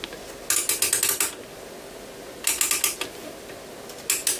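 Rotary range selector switch of a Fluke 845AB voltmeter being turned by hand, clicking through its detents in three quick runs of clicks.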